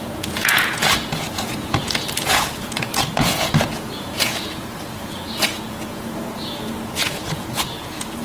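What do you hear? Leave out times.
Hand pressing and squishing a pink cloud cream slime, giving irregular sticky clicks and crackles as it is pushed down and released.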